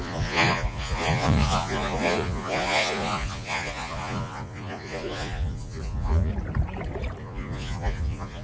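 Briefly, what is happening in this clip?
Lake water lapping and trickling against a moving canoe, with irregular small splashes and a low rumble of wind on the microphone.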